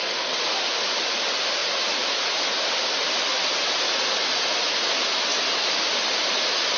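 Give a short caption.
Waterfall pouring into a rock pool: a steady rush of falling water that slowly grows louder.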